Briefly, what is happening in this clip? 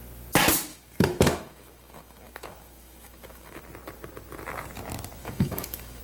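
Pneumatic upholstery staple gun firing staples through vinyl into a wooden bench board.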